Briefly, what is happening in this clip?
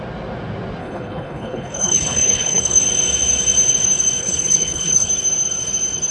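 Hokuriku Shinkansen train pulling into a station with a steady low rumble.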